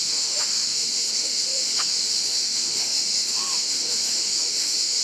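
Chorus of cicadas making a steady, high-pitched drone, with faint voices of people talking beneath it.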